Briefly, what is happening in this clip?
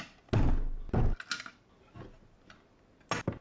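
LEGO bricks clicking and knocking against each other and the tabletop as pieces are picked up with metal tweezers and pressed together.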